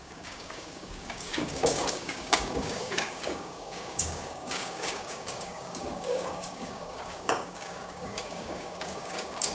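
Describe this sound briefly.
Irregular light clicks, taps and knocks from papers and objects being handled around a conference-table microphone, over low room hiss.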